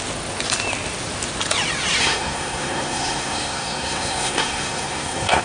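Outdoor background of a steady, high insect trill, with a few faint bird chirps near the middle and a single sharp tap about five seconds in.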